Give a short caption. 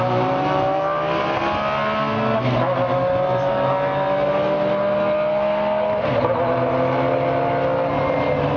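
Ford Focus WRC's turbocharged four-cylinder rally engine being driven hard, its pitch climbing through the revs and dropping back again and again as it changes gear.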